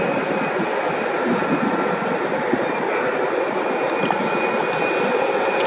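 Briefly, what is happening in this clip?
Heavy construction machinery running steadily, a mechanical drone carrying a thin whine that slowly rises and falls.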